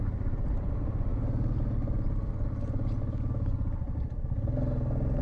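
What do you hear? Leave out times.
Motorcycle engine running steadily while being ridden, with an even rush of road noise.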